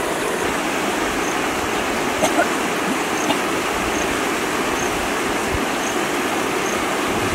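Steady outdoor hiss with a high insect chirp repeating a little faster than once a second, and a few light clicks about two to three seconds in.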